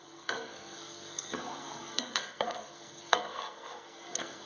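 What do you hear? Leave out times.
A slotted metal spatula scraping and clinking against a metal kadai while scooping fried jackfruit fibre out of hot oil, with a light sizzle from the oil. Several sharp clinks come through.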